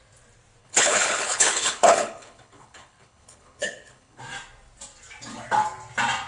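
Soaked chickpeas tipped into a steel pressure cooker, rattling against the metal for about a second after a short quiet start, followed by a few scattered knocks of metal pots.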